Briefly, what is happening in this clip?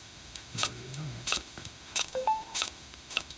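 A large knife slicing a cucumber into rounds, each cut landing on a wooden chopping block with a sharp knock.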